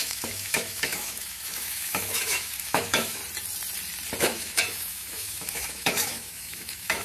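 Onions and garlic frying in oil in a stainless steel kadai, stirred with a metal ladle: a steady sizzle broken by irregular scrapes and clinks of the ladle against the pan.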